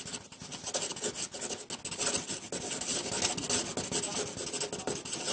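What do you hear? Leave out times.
Pencil scratching on paper in quick, uneven drawing strokes.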